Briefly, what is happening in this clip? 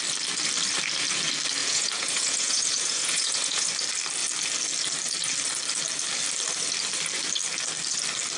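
Thick beef steak sizzling in oil on an electric griddle: a steady, dense crackle of fine spits and pops.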